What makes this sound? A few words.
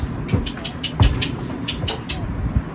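horse hooves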